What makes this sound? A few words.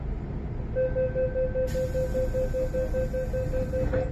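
train door chime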